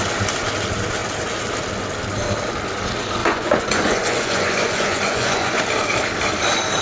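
Steady hiss of a steaming saucepan of red-wine sauce with mushrooms and onions on a kitchen hob, with a couple of sharp clicks about three seconds in and a metal spoon clinking against the pan near the end as it is stirred.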